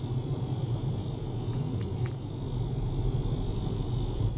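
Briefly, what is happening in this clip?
Small tabletop ultrasonic cleaner running, a steady low hum under a high hiss.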